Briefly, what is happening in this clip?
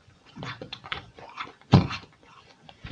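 Biting into a round red fruit and chewing it with the mouth closed, picked up close by a clip-on microphone: a string of short clicks and mouth noises.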